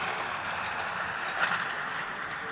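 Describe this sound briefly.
Train passing: a steady rumble and rattle with several thin whining tones over it, slowly getting quieter.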